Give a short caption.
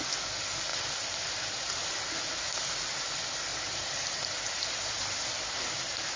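Cabbage pakoda deep-frying in hot oil in a steel kadai: a steady sizzle with many small pops and crackles.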